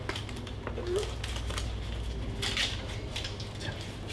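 Banknotes and a wallet being handled: a series of short, crisp paper rustles and clicks, the loudest a little past halfway, over a steady low hum.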